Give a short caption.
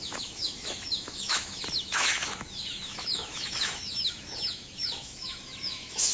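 Rural outdoor ambience.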